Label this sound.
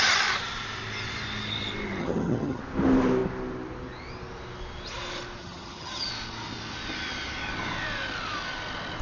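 RC car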